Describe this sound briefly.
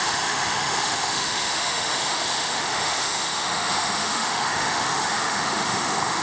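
Eurocopter EC135T2 helicopter running on the ground with its rotors turning.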